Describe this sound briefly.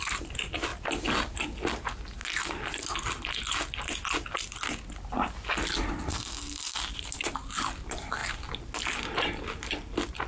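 Close-miked biting and chewing of flaky, caramelized kouign-amann pastry: a dense, continuous run of crisp crunches and crackles as the layers break.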